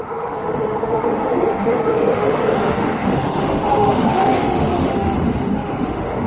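Breda light-rail vehicle of San Francisco's Muni Metro running along the subway platform, a steady rumble of wheels on rail that grows louder and peaks about four and a half seconds in, with several short high-pitched wheel squeals. The sound cuts off suddenly near the end.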